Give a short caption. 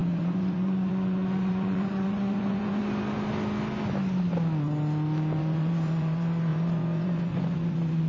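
FIAT Punto Mk1's 1.2 16-valve four-cylinder engine pulling hard at high revs from inside the cabin. The pitch climbs slowly under acceleration and drops sharply at each of four gear changes.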